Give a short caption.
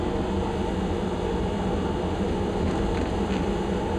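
Shop dust-extraction vacuum starting up.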